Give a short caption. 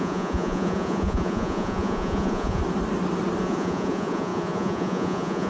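Steady hum of honey bees from an open hive, its frames thick with bees.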